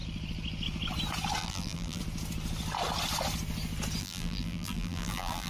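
Brush and dry twigs rustling and snapping in several short bursts as a person pushes and climbs through tangled roots and vegetation, over a steady low hum.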